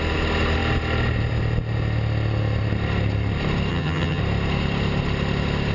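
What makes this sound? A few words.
motorcycle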